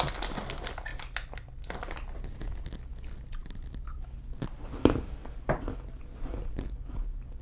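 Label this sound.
snack wrapper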